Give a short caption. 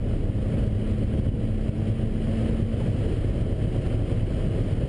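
Turbocharged Mazda Miata four-cylinder engine (GT2870 turbo at about 10 psi boost) heard from inside the cabin at full throttle.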